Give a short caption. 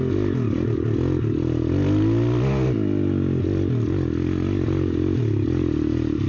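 Single-cylinder four-stroke engine of a 140cc YX pit bike being ridden, its revs rising and falling with the throttle.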